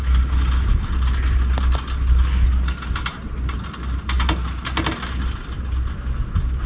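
Chairlift machinery running: the haul rope and chair grips pass over sheaves, giving irregular clicking and rattling, with the clicks thickest in the middle. A steady low rumble runs underneath.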